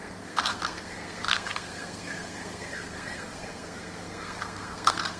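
Small metal cooler-mounting standoffs clicking as they are handled and set down on a wooden table: a few scattered sharp clicks with a quiet stretch in the middle.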